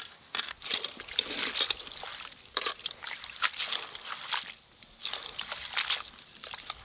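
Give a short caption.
Hands swishing shredded cabbage around in a steel pot of water, with irregular splashing and sloshing.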